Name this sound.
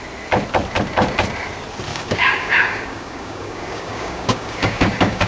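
door knock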